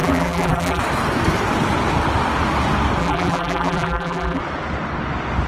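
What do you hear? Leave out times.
Road traffic passing at night: a steady rumble of engines and tyre noise from cars and lorries.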